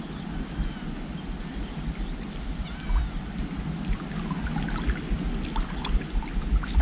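Steady low rumble of wind on the microphone, with faint short chirps in the middle and a brief knock and rustle about six and a half seconds in as the lure and line are handled.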